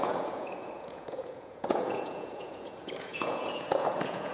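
Soft tennis rally: the rubber ball struck back and forth by rackets and bouncing on the court, a series of sharp hits about a second apart that echo around a large indoor hall, with short squeaks of shoes on the court between them.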